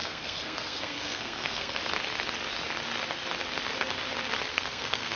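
Steady rain falling, an even hiss with small scattered drips.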